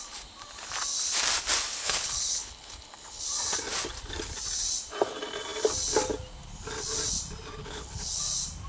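Heavy urn-shaped fountain base being tilted and shifted on its slab: rough grinding scrapes and knocks, with a few sharp squeaks or clicks past the middle.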